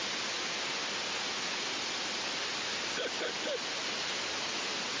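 Steady rushing of a waterfall pouring over rock ledges into a pool. A few short distant calls break through about three seconds in.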